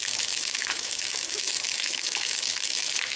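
Spray from a garden hose spattering onto a wet concrete deck: a steady hiss dotted with many small ticks.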